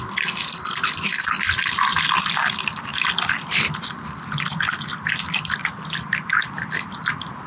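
Hot coffee poured from a camping kettle into a small cup: a thin trickling stream splashing and dripping faintly, thinning out near the end.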